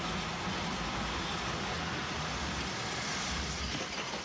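Amusement-ride car rumbling and rattling along its track at speed, a steady rough noise from the bumpy ride.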